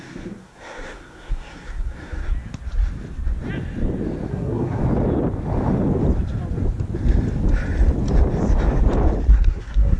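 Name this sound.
wind noise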